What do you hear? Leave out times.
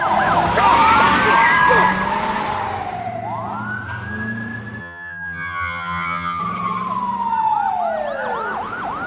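Several police car sirens sounding at once.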